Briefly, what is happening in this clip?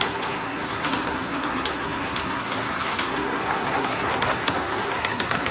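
HO scale model diesel locomotives and work train cars rolling along the track, with a steady running rumble and many small irregular clicks from wheels on rail joints.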